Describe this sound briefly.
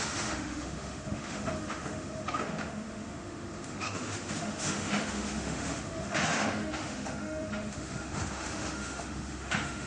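Komatsu hydraulic excavator running steadily, with repeated sudden cracks and crashes of wood as it tears into the building.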